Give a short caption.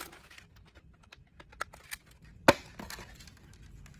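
Scattered clicks and light knocks of small parts being handled: a molded carbon-fiber wingtip and its light bracket picked up and worked by hand on a workbench.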